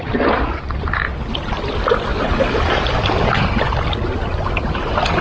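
Small sea waves lapping and splashing against shoreline rocks, with a few short splashes standing out over a low steady rumble.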